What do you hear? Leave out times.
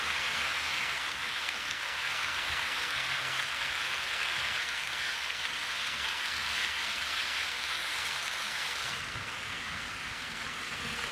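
HO scale model freight train, led by a GE Dash 9 locomotive, rolling along the track: a steady rushing hiss of many small wheels on the rails.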